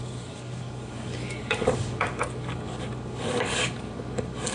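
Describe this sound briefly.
Knife slicing a peeled pear on a wooden cutting board.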